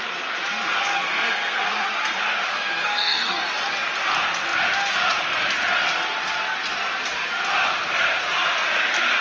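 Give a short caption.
Steady din of a football stadium crowd, a dense mix of many voices.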